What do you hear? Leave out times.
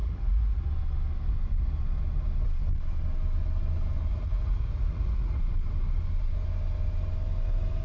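Datsun Bluebird 510's four-cylinder engine running steadily with a strong low rumble. A mid-pitched whine comes and goes several times.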